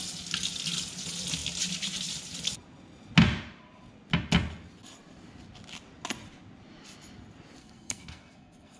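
Kitchen faucet running, water splashing over an armored catfish into a stainless steel sink; it stops abruptly a little over two seconds in. Then come three loud knocks close together and a few light clicks, from handling and cutting the fish with a knife on a wooden cutting board.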